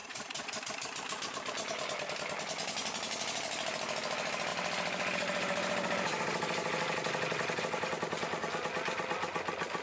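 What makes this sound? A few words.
diesel engine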